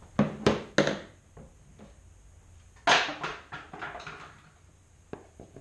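Plastic Edgit Pro edger disc being handled and fitted against a metal edger shaft: three sharp clacks about half a second in, a louder rattling clatter around three seconds in, then a few light ticks.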